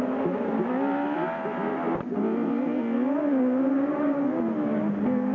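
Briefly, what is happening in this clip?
Engines of 1600-class autocross buggies, several at once, rising and falling in pitch as they rev through gears and corners on a dirt track.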